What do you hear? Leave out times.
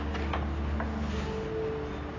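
A sketchbook page being turned by hand.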